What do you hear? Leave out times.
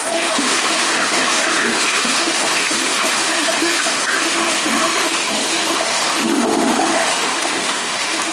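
Crane Plumbing Galaxy toilet flushed: a click of the handle.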